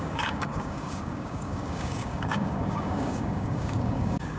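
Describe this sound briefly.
Hand auger drill bit, turned by a wooden stick handle, twisting into a log: the wood crunches and scrapes as the bit cuts, with scattered sharp cracks.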